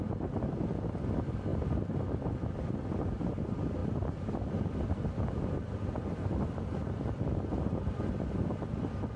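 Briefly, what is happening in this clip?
Steady rumble of a moving golf cart on a freshly graded unpaved road, with wind buffeting the microphone.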